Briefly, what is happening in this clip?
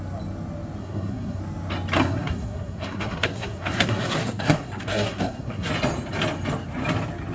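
A heavy engine running steadily at a low hum.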